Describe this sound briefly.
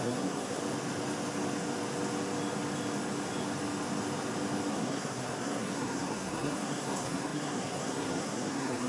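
CNC milling machine running a diamond slitting saw slowly through brittle ceramic, with coolant spraying onto the cut: a steady mechanical noise and coolant hiss with a few steady low tones, unchanging throughout.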